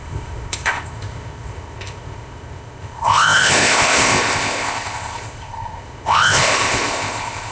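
Motorised Ghanshyam sewing machine stitching in two short runs of about two seconds each. Each run starts with a rising whine as the motor speeds up, then fades off. A small click comes about half a second in.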